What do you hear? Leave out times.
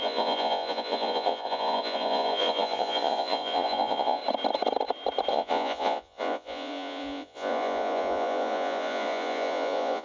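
A portable shortwave radio's small loudspeaker hissing with static as it is tuned across the SW1 band between stations.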